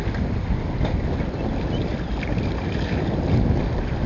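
Wind buffeting the microphone of a kayak-mounted camera: a steady, fluttering low rumble.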